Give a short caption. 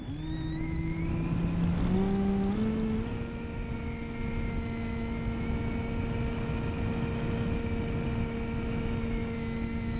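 Brushless electric motor and propeller of an EasyStar RC plane whining as heard from on board, over a constant rush of airflow.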